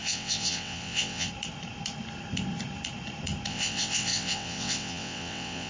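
Steel jaws of a JTC 3473 vernier caliper clicking as the sliding jaw is rocked back and forth, about twenty light irregular clicks that stop about four and a half seconds in: the clicking is the play (looseness) in the slider.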